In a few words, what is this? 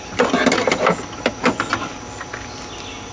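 insects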